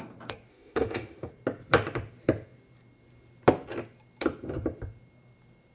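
Light metal clicks and clinks of an adjustable wrench and channel lock pliers working on brass gas fittings as the adapters are tightened, in irregular bunches with a short pause about two and a half seconds in.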